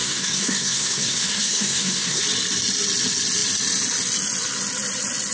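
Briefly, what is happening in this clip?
Two faint clicks.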